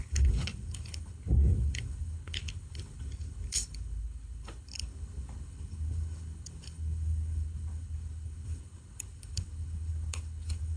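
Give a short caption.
Plastic Lego pieces clicking and rattling as they are handled and pressed together, in irregular sharp clicks over a steady low hum.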